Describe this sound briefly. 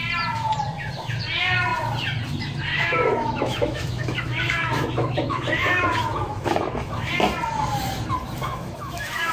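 Aseel chicks peeping over and over, many short chirps each falling in pitch, with a mother hen clucking low among them.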